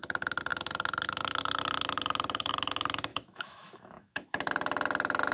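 Plastic syringe plunger creaking in a rapid run of fine clicks as it is pushed, forcing warm cleaning solution into a clogged printhead's black nozzle; two pushes, the second starting about four seconds in.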